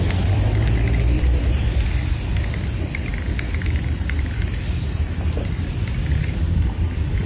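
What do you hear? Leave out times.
Aerosol spray can of black paint hissing as it sprays in long passes, a cheap can that has to be kept spraying to cover.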